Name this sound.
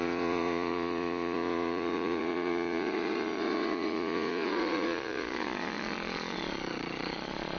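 snowbike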